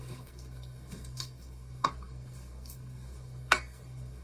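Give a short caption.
Wooden spoon stirring rice into kimchi stew in a metal pot: scattered light knocks and scrapes of the spoon against the pot.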